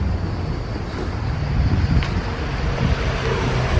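Steady outdoor road-traffic noise with a low hum underneath, mixed with wind rushing on the microphone.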